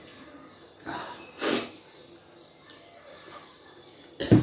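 Short breathy sniffs and eating noises, then just before the end a brass serving bowl knocks against the brass thali plate with a sharp clink and a brief metallic ring.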